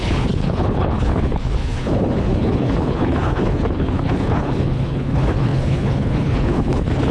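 Senator 500 boat running at speed across open water: heavy wind buffeting the microphone over the rush of water along the hull, with a steady low engine hum underneath.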